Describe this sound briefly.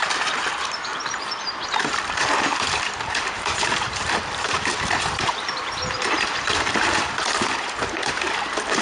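A puppy lapping and splashing water in a plastic basin: a quick, irregular run of wet clicks and small knocks.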